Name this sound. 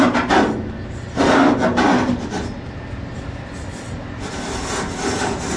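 fire pit foot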